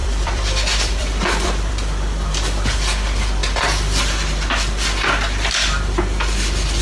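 Pages of a colouring book being turned by hand: a few short paper rustles and flaps, the loudest about five and a half seconds in.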